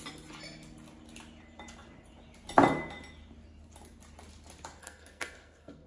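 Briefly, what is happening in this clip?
Tableware clinking during a seafood boil meal.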